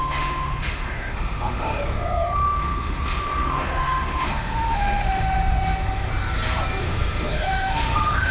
岳明國小, Su'ao Township - In front of the primary school
In front of the primary school, Hot weather, Traffic Sound, Birdsong sound, Small village, Garbage Truck, Sound from Builders Construction